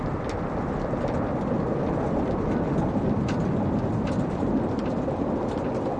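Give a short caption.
Wood fire burning in a fireplace: a steady low rumble of flames, with scattered small crackles and pops from the burning logs.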